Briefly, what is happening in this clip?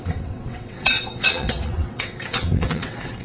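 Steel wrench and socket clinking and ticking against the tie-rod nuts of a waterjet intensifier as the nuts are torqued to 20 foot-pounds.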